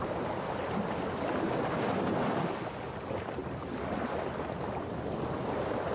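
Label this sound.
wind and water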